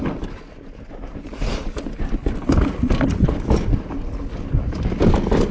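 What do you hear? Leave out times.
Mountain bike rattling over rough trail ground.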